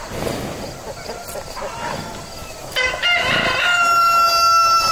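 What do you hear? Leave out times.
A pig at a water trough making quick, repeated slurping and grunting noises.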